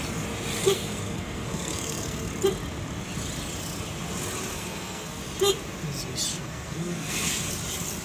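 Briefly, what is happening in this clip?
Steady low rumble of a car's engine and tyres heard from inside the cabin while driving in city traffic.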